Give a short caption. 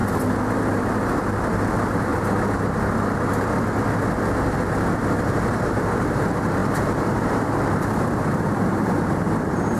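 Engine of a truck-mounted manlift running steadily at close range.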